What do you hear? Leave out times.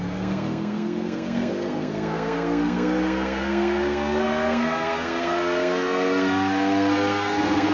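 Honda VFR800X Crossrunner's V4 engine breathing through a Dominator aftermarket slip-on muffler, making a full-throttle pull on a rear-wheel dyno.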